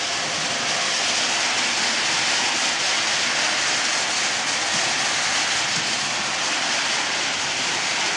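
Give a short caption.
Betel nut polishing machine running: nuts tumble and rattle inside its rotating perforated steel drum in a steady, dense clatter.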